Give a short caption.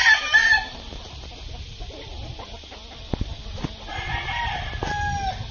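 Rooster crowing.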